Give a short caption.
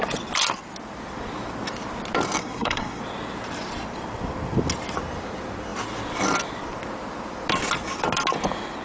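Handling noises from a Singer 222K Featherweight sewing machine: sharp clicks and knocks of hard parts as the machine is moved and its parts are handled.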